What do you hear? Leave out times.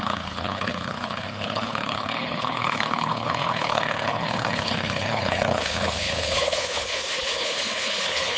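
Diesel engine of an International semi truck running hard under load while it pulls a weight-transfer sled.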